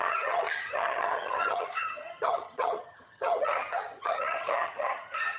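Dog barking and yipping excitedly in a rapid, dense run of short calls, with a brief pause about three seconds in.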